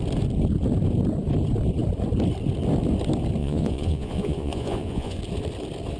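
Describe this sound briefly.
Mountain bike ridden fast over a rough dirt track: wind buffeting the microphone mixed with the rattle of the bike over the ground.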